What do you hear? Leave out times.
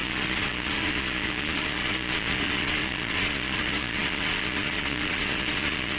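Aquarium filters and aeration equipment humming steadily, several fixed hum tones over a faint steady hiss.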